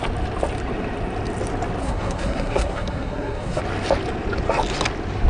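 Fillet knife cutting and scraping through snapper flesh on a plastic cutting surface: faint wet ticks and short scrapes over a low steady rumble. A dull low thump about five seconds in is the loudest sound.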